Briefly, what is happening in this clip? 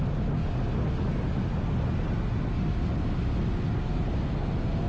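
Honda NT1100 motorcycle's parallel-twin engine running at highway speed under heavy wind rush on the bike-mounted camera's microphone.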